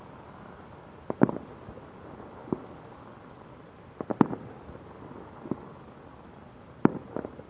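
Distant fireworks going off: a string of sharp bangs, some in quick clusters of two or three, about every one to two seconds over a steady background hiss.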